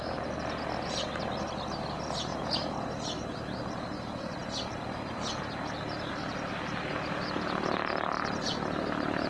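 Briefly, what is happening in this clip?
Cessna 172P Skyhawk's four-cylinder Lycoming engine and propeller running at low taxi power, a steady hum.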